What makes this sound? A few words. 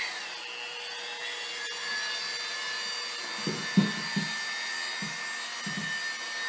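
rotary tool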